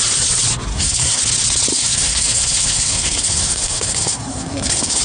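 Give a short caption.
Hand sanding a wooden stick with fine 800-grit sandpaper: a dry, scratchy hiss as the paper rubs back and forth along the wood, with a few brief breaks between strokes and a low rumble underneath.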